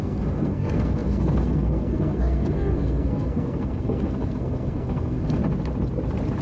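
A 4x4's engine running steadily at low speed, heard from inside the cabin, with scattered knocks and rattles from the vehicle on a rough dirt track.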